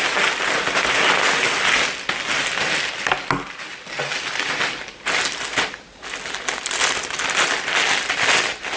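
Plastic packaging crinkling as a mail-order parcel of clothing is unwrapped by hand, with two sharp clicks about three seconds in.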